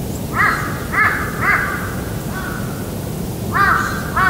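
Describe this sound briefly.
A crow cawing: three caws in quick succession, a pause.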